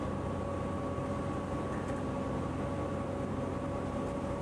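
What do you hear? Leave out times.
A ship's engine running steadily under way, heard on board: a constant low drone with an even throb and a faint steady whine.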